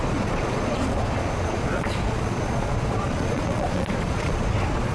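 Steady forest ambience with a faint high insect hum that comes and goes, broken by two short sharp clicks, a small one about two seconds in and a louder one about four seconds in.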